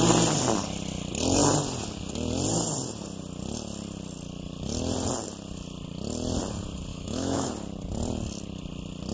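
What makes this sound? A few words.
string trimmer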